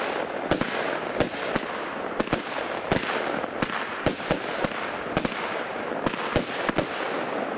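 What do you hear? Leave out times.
Napoles 57-shot firework compound cake firing: many sharp bangs, one after another, over a dense continuous rushing noise.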